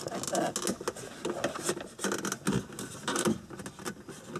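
A duct-taped flathead screwdriver prying at a plastic switch pod in a Nissan Maxima's dashboard: scraping and small plastic clicks, with one sharper click about three and a half seconds in.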